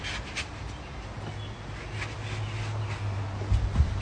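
Footsteps in slide sandals and dogs' paws on a deck: faint scattered clicks and scuffs over a low steady hum, with a thump near the end.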